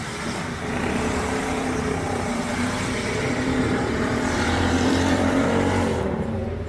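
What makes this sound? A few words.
motorcycle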